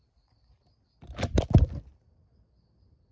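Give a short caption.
A loud, brief thump.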